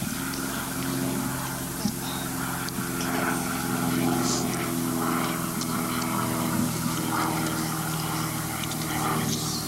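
A steady low drone or hum with a faint background haze and faint, indistinct voices.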